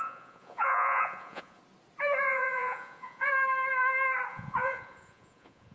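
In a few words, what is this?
beagle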